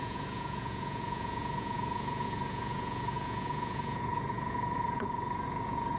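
Airbrush spraying: a steady hiss of air and paint that stops suddenly about three and a half seconds in. Underneath, a Sparmax Power X airbrush compressor runs with a steady low hum and a thin, steady high whine. One sharp click comes shortly after the spray stops.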